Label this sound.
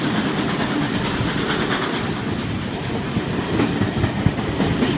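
train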